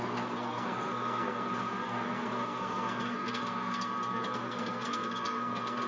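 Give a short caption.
Machine-tool spindle running steadily with a constant whine while a 1-inch twist drill is fed into a tractor axle housing.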